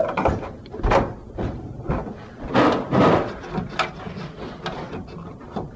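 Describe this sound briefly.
Irregular clicks, knocks and rattles of hands handling an Aprilaire 550 humidifier's plastic housing and water supply line.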